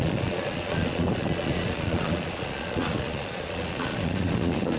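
Passenger train rolling on the track with a steady low rumble and a few sharp, irregular knocks from the running gear as it pulls into a station.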